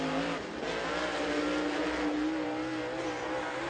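Dirt late model race car's V8 engine running hard on a qualifying lap. The engine note dips briefly about half a second in, then holds steady.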